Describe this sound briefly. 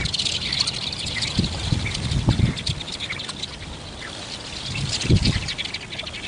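Lakeside outdoor sound of water lapping.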